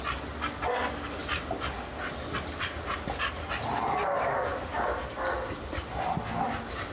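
Several dogs close by, panting and moving about, with irregular faint clicks and a louder dog sound around three and a half seconds in.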